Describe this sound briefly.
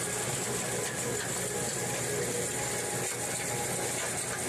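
Ore milling plant machinery running steadily: motors and a vibrating shaker table hum, over the hiss of water jetting from the spray bar across the table deck.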